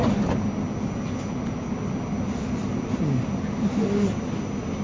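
Steady rumble and hiss inside an R68 subway car standing at a station platform just after its door chime, with a few faint low gliding tones after about three seconds as the train readies to pull out.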